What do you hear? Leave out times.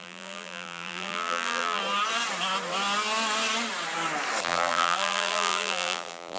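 Two-stroke go-kart engine revving up and down through the corners, growing louder as the kart comes near.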